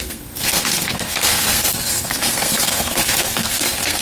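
Packaging crinkling and rustling as a wrapped plant cutting is unwrapped by hand: irregular crackles and rustles that stop near the end.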